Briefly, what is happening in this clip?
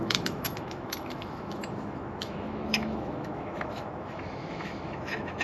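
Small metallic clicks and clinks of a screwdriver working a motorcycle headlight mounting bolt and a flyscreen bracket being fitted against the headlight mount.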